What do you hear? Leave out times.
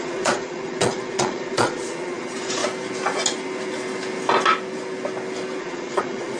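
Hardwood boards knocking and tapping against each other as a router-cut through-dovetail joint is pushed together by hand, a snug fit. The knocks come irregularly, singly and in short clusters, over a steady hum.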